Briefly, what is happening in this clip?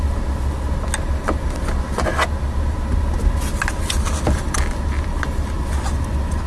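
Plastic clicks and small rattles from a wiring connector being pried and unclipped from the back of a Maruti Alto 800's AC control panel with a screwdriver. A steady low hum runs underneath.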